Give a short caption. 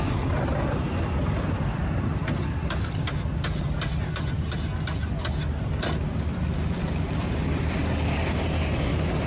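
A knife chopping fruit on a cutting board.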